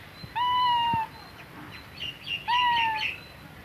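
Tabby cat meowing twice, each call short and level with a slight drop in pitch at the end. Short high chirps sound around the second meow.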